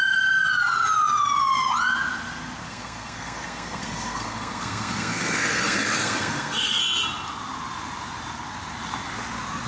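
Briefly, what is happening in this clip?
Dublin Fire Brigade fire engine's siren on a slow wail, loud and close as the appliance pulls away.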